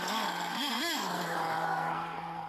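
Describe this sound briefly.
Single-cylinder nitro engine of an HPI Trophy Truggy 4.6 RC truck.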